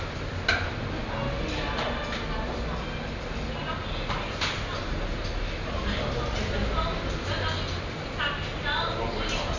廟口牛肉麵, Xihu Township - In the beef noodle shop
In the beef noodle shop, Traffic sound